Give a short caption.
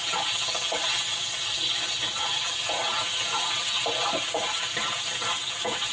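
Cubes of pork fat sizzling in a hot stainless-steel wok as they render.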